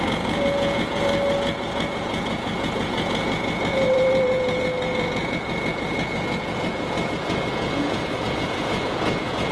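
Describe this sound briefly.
Heavy off-road trial truck's engine running hard.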